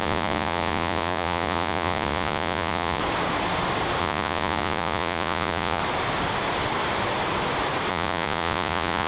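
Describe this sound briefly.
Wind rushing over a car-mounted camera at speed.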